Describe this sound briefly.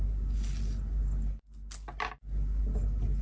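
Scissors snipping through flower stems.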